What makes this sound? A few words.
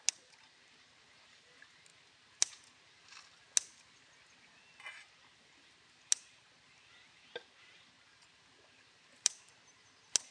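utensils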